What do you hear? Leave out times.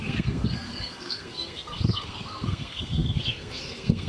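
Laqqa fantail pigeons cooing in several low, pulsed bursts, over the steady high chirping of small birds.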